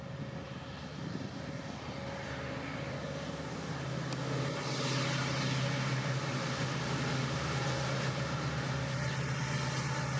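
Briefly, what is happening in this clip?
A WDP4D EMD diesel locomotive passing close by.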